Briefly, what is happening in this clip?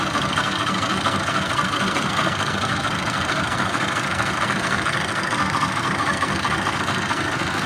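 An engine running steadily.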